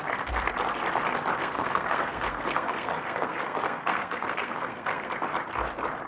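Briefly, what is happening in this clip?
Audience applauding.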